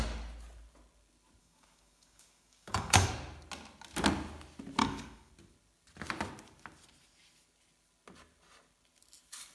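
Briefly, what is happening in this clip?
Handling a Samsung front-loading washing machine.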